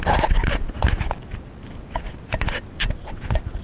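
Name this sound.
knocks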